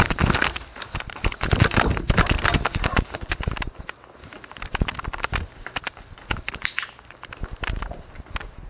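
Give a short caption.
Rubbing, scraping and knocking noise from a camera worn on a dog, shifting against its fur and harness as the dog moves. The clicks come in dense clusters.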